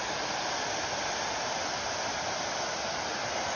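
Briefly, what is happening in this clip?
Waterfall cascading over stepped rock ledges, a steady rushing of falling water.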